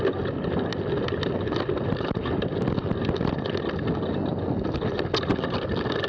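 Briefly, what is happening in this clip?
Mountain bike descending a rocky forest trail at speed.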